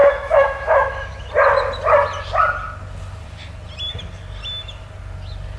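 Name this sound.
dog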